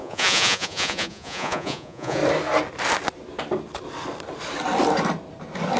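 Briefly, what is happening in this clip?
Pencil scraping along the wooden side of a dinghy's centreplate case in several separate strokes, marking a cutting line.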